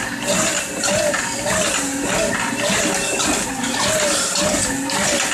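ProForm Crosswalk Sport treadmill running at low speed under a walker, its motor whine wavering in pitch about twice a second with each step. Soft, regular footfalls sound on the moving belt.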